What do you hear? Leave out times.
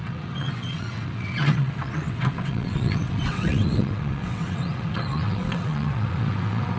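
An engine idling steadily, with scattered sharp clicks and short squeaks over it.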